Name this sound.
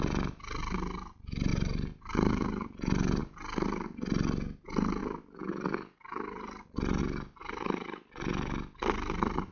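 cat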